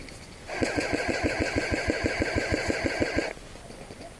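Airsoft electric gun firing a full-auto burst: a steady string of about seventeen shots over nearly three seconds, the gearbox motor whining under the clatter, then cutting off sharply.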